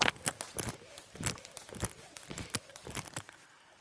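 Skipping rope with alternating feet: the rope and light footfalls tapping the floor in a quick, even run that dies away near the end.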